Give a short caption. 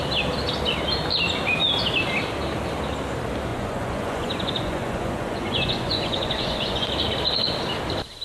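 Small birds chirping and twittering in short scattered bursts over a faint background hiss of open-air ambience.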